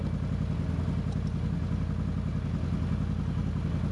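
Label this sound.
ATV engine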